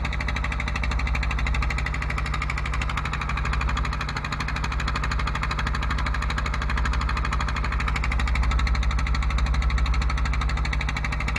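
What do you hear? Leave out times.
Engine of a small wooden fishing boat running steadily under way, a continuous low drone, with water washing along the hull.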